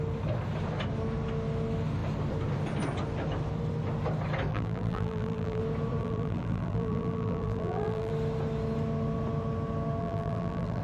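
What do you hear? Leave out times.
Hitachi ZX210 amphibious excavator running.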